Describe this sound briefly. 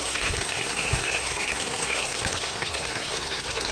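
Eel stew simmering in a wok over a wood fire.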